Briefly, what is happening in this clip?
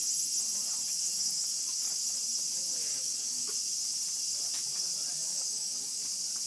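Steady, high-pitched chorus of insects singing in the surrounding woods.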